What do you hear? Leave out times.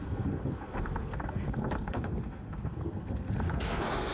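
A small boat running, with wind on the microphone.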